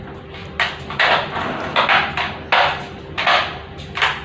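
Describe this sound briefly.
Plastic dog puzzle feeder clattering as a poodle works its sliding covers and pieces with a paw: a string of irregular short knocks and clicks.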